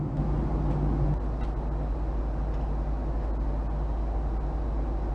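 Steady cabin noise of a Boeing 767 airliner in cruise: an even rush with a low hum, and a few faint clicks.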